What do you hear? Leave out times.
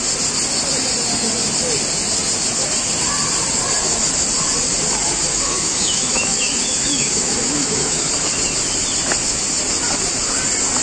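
Steady high-pitched insect chorus.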